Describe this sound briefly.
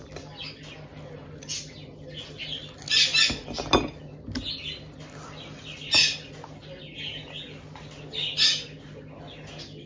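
Table knife scraping on toast and working through a banana.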